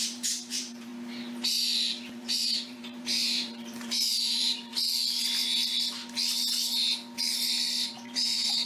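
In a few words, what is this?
starling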